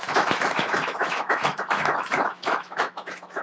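Audience applauding, many hands clapping together at once.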